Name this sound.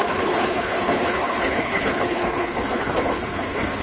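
train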